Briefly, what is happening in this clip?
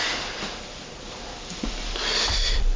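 A person with a cold sniffing and breathing hard through the nose close to the microphone, with a few light knocks from the phone and its small tripod being set up and handled on a countertop.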